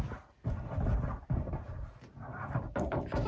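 Rustling and bumping, then a few sharp knocks near the end.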